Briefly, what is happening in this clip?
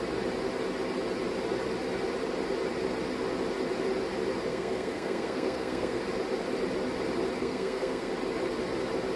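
Steady machine noise, a fan-like whir that runs unchanged, with no distinct clicks or other events.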